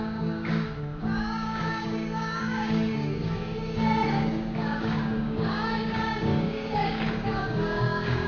Zhengxing, Jinfeng Township 金峰鄉 - In tribal streets
In tribal streets, Paiwan people
Taitung County, Jinfeng Township